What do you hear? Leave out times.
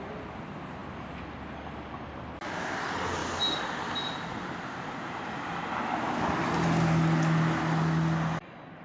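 Road traffic: cars driving past on a busy city road.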